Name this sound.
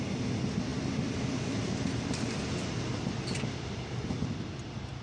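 train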